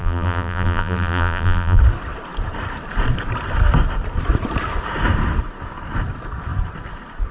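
River water rushing, with wind buffeting the microphone and a few knocks, the loudest about one and a half seconds in.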